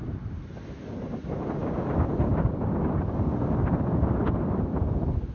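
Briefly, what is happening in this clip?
Wind rushing over the microphone, mixed with the road noise of a moving car.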